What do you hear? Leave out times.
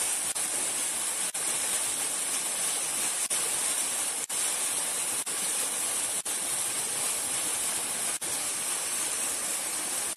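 Whitewater of a small stream cascading over rocks, a loud, steady rush.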